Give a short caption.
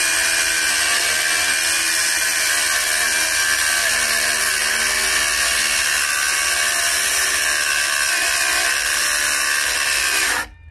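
Makita-branded cordless angle grinder running at full speed with a cutting disc biting into thick steel channel: a steady high whine with grinding hiss, its pitch wavering as the load changes.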